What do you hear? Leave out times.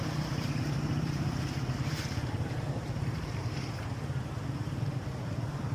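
Motorcycle engine running steadily at low speed while riding through floodwater, over a continuous wash of water noise.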